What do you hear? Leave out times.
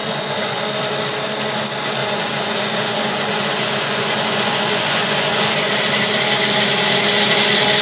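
New Holland self-propelled forage harvester chopping corn, its engine and cutterhead running with a steady drone and a high whine over it, growing louder as it comes closer, with the silage truck's engine running alongside.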